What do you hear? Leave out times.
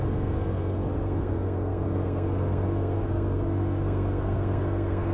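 A road vehicle's engine running steadily at a constant speed: an even hum with road noise.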